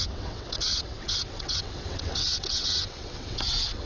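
Conventional trolling reel's drag buzzing in short, irregular high-pitched spurts as a hooked striped bass pulls line off, over the boat engine's steady low drone.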